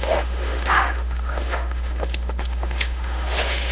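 Close-up eating sounds of someone biting and chewing a red-braised pork knuckle: irregular wet smacks and chewing noises with small clicks, over a steady low hum.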